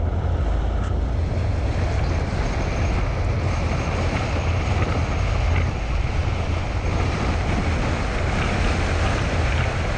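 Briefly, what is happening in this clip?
A vehicle driving: a steady, loud low rumble with a continuous hiss above it, unbroken throughout.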